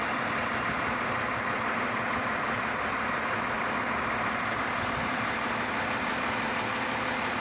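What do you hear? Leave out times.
Engine of a truck-mounted mobile crane running steadily during a lift.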